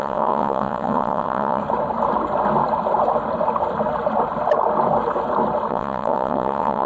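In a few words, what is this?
boat wash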